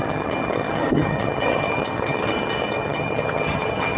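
Steady distant rumble of an approaching CN freight train, with a single sharp thump about a second in.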